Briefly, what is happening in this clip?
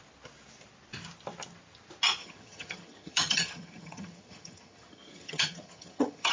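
Metal spoon and fork clinking against a glass baking dish while tossing chopped vegetables, in irregular sharp clinks, some in quick clusters.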